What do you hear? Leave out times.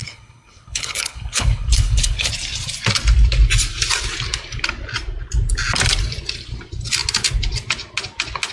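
Small clicks, taps and scraping of hand tools and plastic parts inside an opened laptop while the cooling-fan cable is unplugged and screws around the fan are worked with a small screwdriver.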